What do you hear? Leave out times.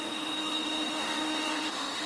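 Gas forge burner running with a steady rushing noise and a thin, high, steady whistle.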